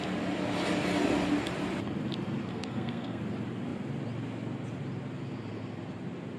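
An engine running, swelling to its loudest about a second in and then easing to a steady level, with a few light clicks between one and a half and two and a half seconds in.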